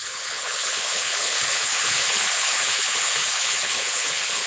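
Marinated pork chop sizzling loudly in hot oil in a frying pan, starting abruptly as the meat goes in and swelling over the first second before holding steady.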